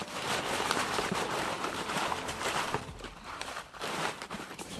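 Packaging rustling and crinkling as wrapped items are pulled out of a cardboard box, a dense run of small crackles that eases off for about a second around three seconds in.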